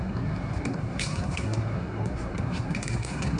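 Thin seashell cracking and snapping as pieces are broken off it with pliers: two sharp cracks about half a second in, then a quick cluster of small snaps near the middle, over a steady low background hum.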